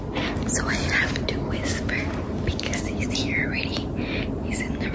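A woman whispering quietly in short breathy phrases, too soft for the words to be made out.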